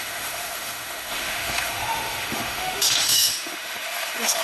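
Pad thai sauce of sugar, oil, water and fish sauce simmering in a small stainless saucepan as fish sauce is spooned in and stirred with a wooden spatula. A few sharp knocks of the spatula against the pan come about three seconds in, and again near the end.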